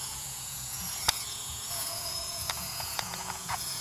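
Cordless electric string trimmer, a Makita replica, running with a steady high whine while cutting grass, with scattered sharp ticks and one loud crack about a second in.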